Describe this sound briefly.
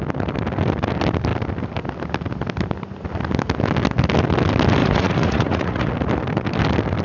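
Dune buggy engine running as the buggy drives over sand, with wind buffeting the microphone; the noise drops in a few brief lulls.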